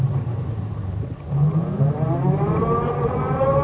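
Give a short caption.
Vectrix VX-1 electric maxi-scooter's straight-cut reduction gear whining. The whine falls in pitch as the bike slows almost to a stop.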